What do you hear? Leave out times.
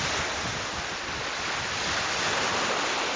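Small waves washing onto a sandy beach, with wind on the microphone: a steady hiss that swells and eases slowly.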